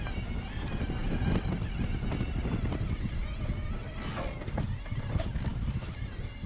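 Wind buffeting the microphone over the rumble and rattle of a bike rolling fast along a dirt forest trail, with frequent small knocks as it runs over bumps.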